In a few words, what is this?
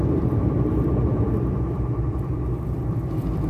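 truck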